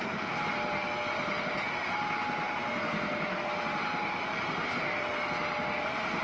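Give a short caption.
Level-crossing warning alarm sounding a steady two-tone high-low alternation as a diesel-hauled passenger train approaches.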